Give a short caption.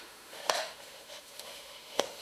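A bottle being handled and laid against a wooden floor.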